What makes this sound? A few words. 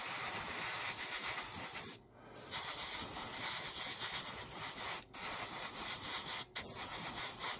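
airbrush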